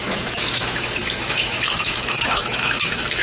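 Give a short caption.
Herb-infused oil trickling and dripping from a wrung-out cloth bag of herbs through a mesh strainer into a stainless steel bowl: a steady trickle with scattered drips.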